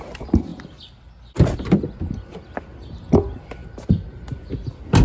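A Ram 1500 pickup's rear cab door being handled: a few separate clunks and knocks, the loudest a sharp knock near the end.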